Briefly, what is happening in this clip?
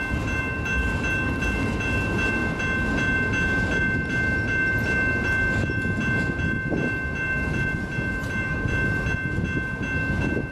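Freight train of autorack cars rolling past: a steady rumble of wheels on the rails.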